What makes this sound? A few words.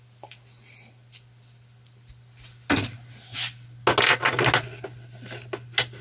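ignition switch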